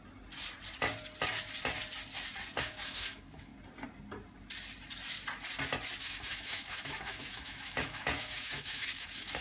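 Crumpled aluminium foil lining a baking tray crinkling and scraping as butter is rubbed over it, in uneven strokes with a short pause a little past three seconds in.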